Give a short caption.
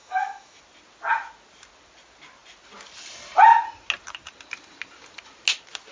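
A small dog barking four short times.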